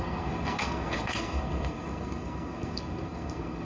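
Eating sounds from a person eating with her fingers: a few sharp clicks and smacks a little over half a second in, and fainter ticks near the end.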